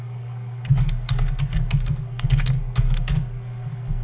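Typing on a computer keyboard: a quick run of about a dozen keystrokes starting about a second in.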